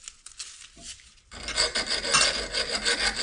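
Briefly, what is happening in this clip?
Hand file rasping back and forth over the cut end of a bolt, smoothing and rounding off its edges.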